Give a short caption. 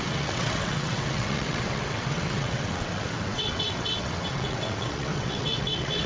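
Dense road traffic of cars and motorcycles heard from right among it: a steady mix of engine drone and road noise.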